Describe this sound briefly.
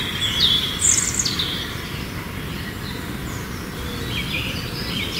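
Outdoor ambience of birds chirping: many short, high calls scattered throughout over a steady background hiss.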